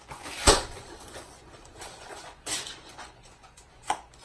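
Kitchen handling noises: a sharp knock about a second in, a brief rustle in the middle, and two lighter knocks near the end.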